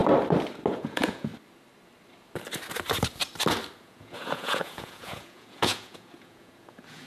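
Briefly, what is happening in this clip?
Cardboard reel box and packaging handled and opened on a countertop.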